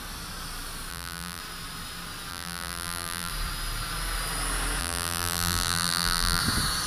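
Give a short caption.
JJRC H8D quadcopter's electric motors and propellers whining as it flies overhead.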